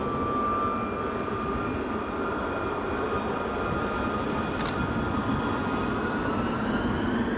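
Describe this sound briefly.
Tupolev Tu-154M's three rear-mounted turbofan engines running, a whine over a steady rush of jet noise heard from a distance.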